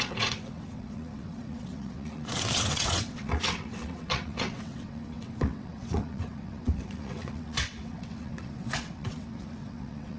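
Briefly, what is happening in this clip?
A deck of tarot cards shuffled by hand.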